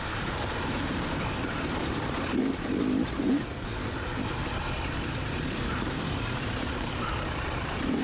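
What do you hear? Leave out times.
A KTM 300 XC TPI two-stroke single-cylinder dirt bike engine running under way over rough singletrack. The note rises and falls again and again as the throttle is worked.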